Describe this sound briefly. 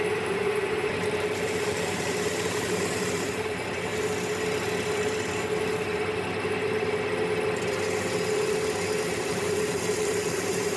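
Wood lathe running steadily with a long wooden table-leg blank spinning, a continuous motor hum.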